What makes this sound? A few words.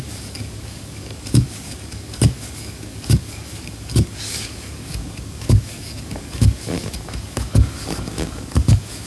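punch needle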